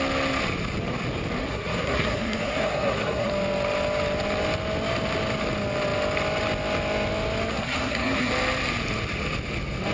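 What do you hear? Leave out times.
Minisprint race car's engine heard from on board, running hard round a dirt oval.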